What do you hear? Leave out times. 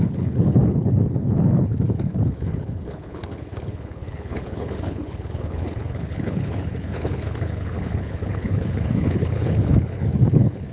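Motorbike ridden along a rough dirt track: engine running under an uneven low rumble that rises and falls.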